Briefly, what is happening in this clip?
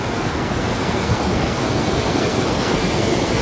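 Rushing mountain creek water, a loud steady rush.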